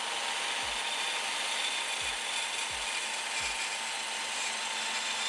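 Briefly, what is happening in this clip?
Electric drill spinning up and running steadily, turning a ridged brass vape-mod tube in its chuck while a flat file rasps against the spinning tube to grind the paint off its crests.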